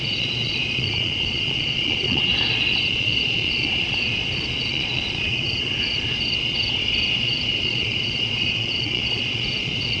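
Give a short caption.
Steady, shrill chorus of crickets and other insects, with a regular pulsing chirp above the continuous trill.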